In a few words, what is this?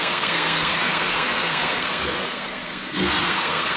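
shower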